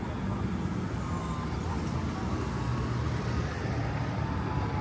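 City street traffic: motor vehicle engines running close by, a steady low drone with the hum of road traffic around it.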